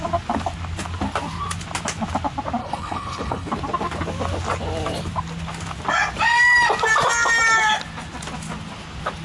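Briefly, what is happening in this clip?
Chickens clucking.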